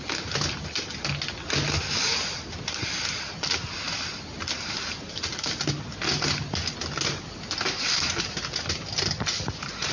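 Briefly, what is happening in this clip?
Plastic pieces of a Rayminx twisty puzzle clicking and clattering as its faces are turned by hand, in an irregular run of sharp clicks.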